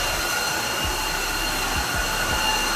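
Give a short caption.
Tosima H1 cordless wet-dry vacuum mop running steadily in its water-suction mode, its suction motor giving a constant whine with a few faint ticks as it is pushed over the tile.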